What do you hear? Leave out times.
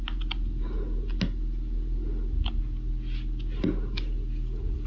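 Diamond-painting drill pen picking up square drills and pressing them onto the canvas: scattered light clicks and taps.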